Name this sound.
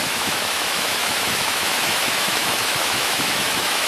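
rain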